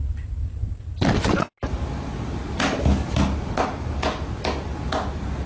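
Sharp taps repeating about two to three times a second as a person's hand and a cat's paw pat back and forth against each other. A short loud burst of noise comes about a second in, before the tapping starts.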